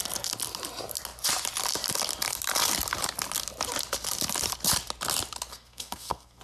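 Foil wrapper of a Pokémon booster pack being torn open and crinkled by hand: a run of crackling rips that thins out after about five seconds.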